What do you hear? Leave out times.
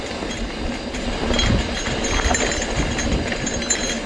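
Trek Roscoe 8 hardtail mountain bike ridden over a rough dirt trail: rolling tyre noise with irregular knocks and rattles from the bike.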